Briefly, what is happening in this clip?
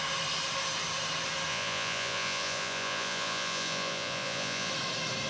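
Airbus A321's twin jet engines running at taxi power.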